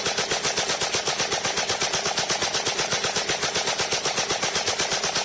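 Sustained automatic machine-gun fire, a rapid, even stream of shots that runs loud and unbroken and stops abruptly near the end.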